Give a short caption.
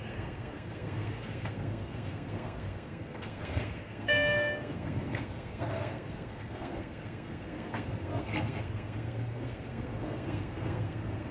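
Cabin of a TTC Flexity Outlook low-floor streetcar in motion.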